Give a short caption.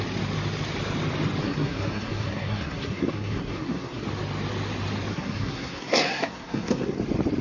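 Yamaha 150 outboard motor running steadily underway, a low even hum under wind buffeting the microphone and water rushing past the hull.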